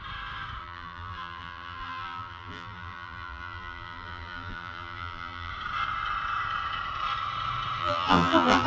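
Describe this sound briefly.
A model Y class diesel shunter locomotive running on its track: a steady whine of the electric motor with wheel noise on the rails, getting louder as the engine approaches.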